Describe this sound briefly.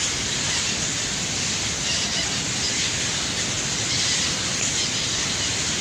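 Steady high hiss of night ambience with many faint, short, high chirps scattered through it, from bats flying about; two soft clicks stand out.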